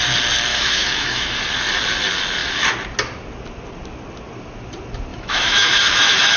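Cordless electric screwdriver running as it drives screws into a computer case: one run of about three and a half seconds ending in a sharp click, then a second run starting about five seconds in.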